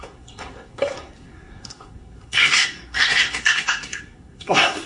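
A baby laughing in loud, breathy bursts, twice in quick succession about halfway through and again near the end. A few light clicks of plastic toy pieces come in the first couple of seconds.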